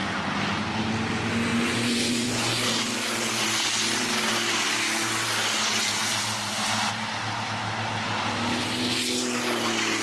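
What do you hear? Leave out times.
Several racing trucks pass at speed, their turbo-diesel engines running hard. The engine pitch rises and falls several times.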